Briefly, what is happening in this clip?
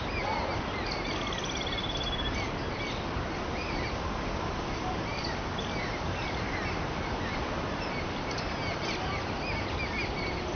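Outdoor ambience.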